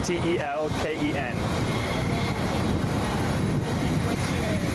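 Steady jet aircraft engine noise on an airfield flight line, a continuous rush with a faint high whine in it. A short voice sound comes about half a second in.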